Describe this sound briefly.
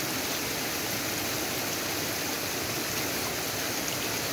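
Shallow mountain stream rushing over rocks and small rapids, a steady, unbroken rush of water.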